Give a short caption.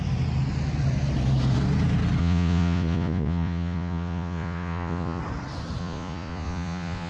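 Road traffic on a wet road.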